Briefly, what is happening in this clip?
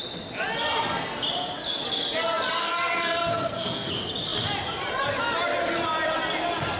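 A basketball being dribbled and bounced on a hardwood gym court, with repeated short knocks throughout. Indistinct voices of players and spectators are heard under it.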